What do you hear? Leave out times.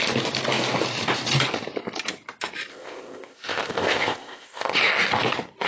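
Plastic mailer bag and paper slips being handled: crinkling and rustling in irregular bursts.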